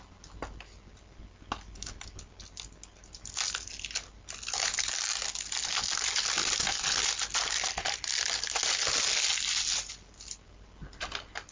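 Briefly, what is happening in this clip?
Plastic wrapping being torn and crinkled off a Blu-ray case by hand, with scattered taps and clicks of the plastic case.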